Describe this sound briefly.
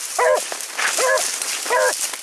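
A beagle giving tongue on a hare's track.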